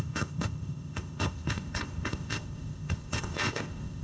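Tarot cards being shuffled by hand, a soft, irregular run of small card clicks and flicks. There is a louder click near the end.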